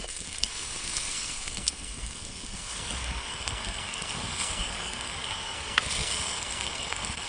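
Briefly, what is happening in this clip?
Wood campfire crackling with sharp pops, over a steady high-pitched trill in the background.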